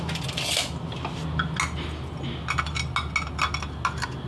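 Light clicks and clinks of a metal hole saw and a drain fitting being handled, with a sharp click about three quarters of a second in and a run of small clicks after. A steady low hum sits underneath.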